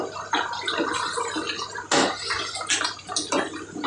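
Wooden spatula stirring watery chicken curry in a metal pot, with scattered small clicks and knocks against the pan and the gravy bubbling on high flame as its water cooks off. One sharper knock comes about two seconds in.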